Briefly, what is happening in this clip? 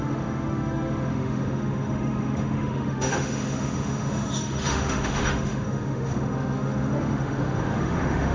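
City bus engine running.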